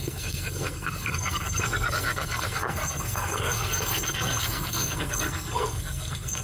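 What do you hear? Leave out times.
Beagles panting close by as they crowd around.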